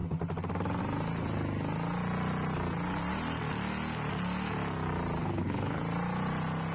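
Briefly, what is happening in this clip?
Royal Enfield Classic 350 single-cylinder engine running through an aftermarket shark-style exhaust, first at idle with an even, rapid thump.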